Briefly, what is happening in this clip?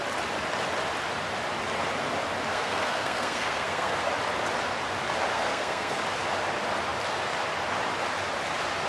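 Fountain water splashing and rushing steadily.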